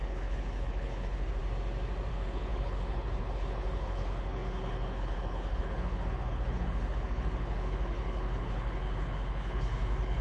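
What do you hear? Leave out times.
Heavy diesel semi-truck engine, the Peterbilt 389's Detroit Diesel Series 60 straight-six, running with a deep, steady exhaust rumble whose pitch steps up and down as it pulls away.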